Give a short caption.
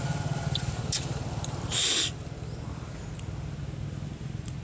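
Outdoor background: a steady low rumble with faint distant voices.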